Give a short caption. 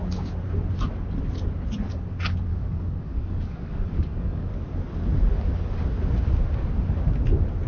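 Wind rumbling on a GoPro's microphone.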